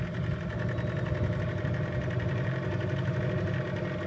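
Engine of a small wooden boat running steadily at a constant speed while the boat is underway.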